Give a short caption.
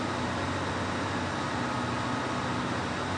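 Cadillac V8 idling steadily, a constant low engine drone with no revs or changes.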